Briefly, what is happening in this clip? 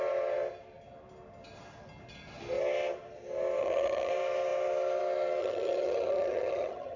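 Steam locomotive whistle blowing a series of blasts, each a chord of several tones at once.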